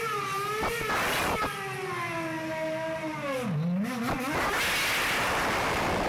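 BMW Sauber Formula One car's engine revving hard while the car spins donuts with its rear wheels spinning. The pitch wavers up and down, dips sharply about three seconds in and climbs again, and the sound drops away near the end.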